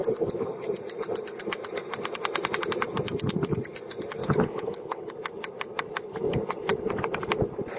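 Ball-peen hammer striking a red-hot steel blade on the anvil face of a bench vise: quick, even metallic strikes, about five a second, with a steady hum underneath.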